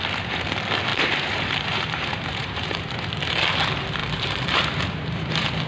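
Plastic bag packaging crinkling and rustling as hands work it off a tent's stuff sack, with a few sharper crackles, the loudest about half a second in.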